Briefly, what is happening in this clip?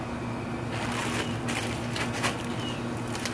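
Hot bacon grease sizzling and crackling in a cast iron pot over a propane burner, with a few sharp pops, over a steady low hum.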